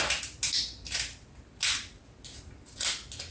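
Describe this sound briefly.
Foil eye-pad sachets crinkling as they are flipped through one by one in the hands: a series of about six short, irregular crinkles.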